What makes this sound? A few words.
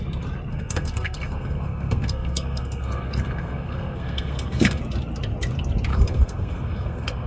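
draining oil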